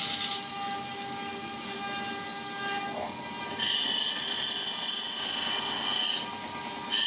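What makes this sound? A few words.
bench grinder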